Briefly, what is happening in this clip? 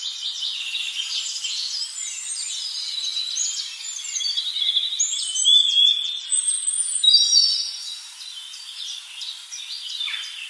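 Songbirds chirping and singing.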